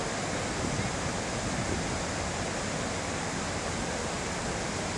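Water pouring steadily over Pulteney Weir on the River Avon: a continuous, even rush of white water.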